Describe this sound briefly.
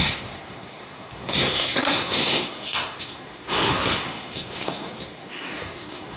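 Origami paper rustling and crinkling as fingers fold and crease it, in several short bursts.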